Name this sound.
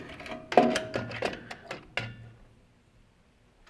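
wood chipper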